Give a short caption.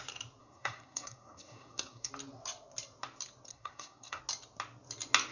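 Steel spatula tapping and scraping against a plastic tray as it presses and levels a stiff cooked flour-and-milk dough.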